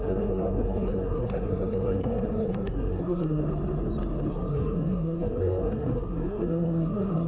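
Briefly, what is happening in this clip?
Snowmobile engine running steadily while riding along a trail, its pitch easing down and coming back up a few times with the throttle.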